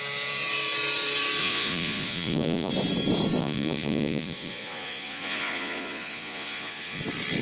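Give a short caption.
Radio-controlled model aircraft engine whining in flight, its pitch rising and falling as it manoeuvres and passes.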